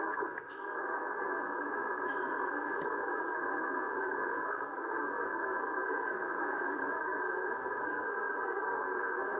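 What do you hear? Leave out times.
Strong wideband interference (QRM) on the 20 m amateur band heard through an Icom transceiver's receiver in upper-sideband mode: a loud, steady, dense noise with a few steady tones in it, held within the receiver's voice passband, with brief dropouts now and then. The uploader wonders whether it is a radar signal.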